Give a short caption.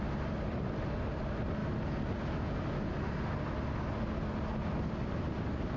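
Motorcycle engine running at a steady cruise, its pitch holding fairly even, under constant wind and road noise.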